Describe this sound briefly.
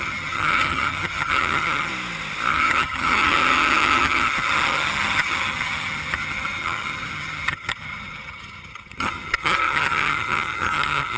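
Suzuki 250 motocross bike's engine revving hard, its pitch repeatedly climbing and dropping as the rider works the throttle and gears around the track.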